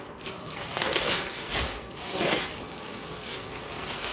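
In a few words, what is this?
clothes rustling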